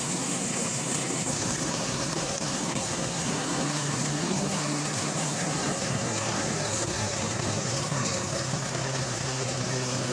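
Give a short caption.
Motorcycle engines running at a steady cruise with road noise.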